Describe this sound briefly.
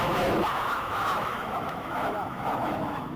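Military jet aircraft flying past.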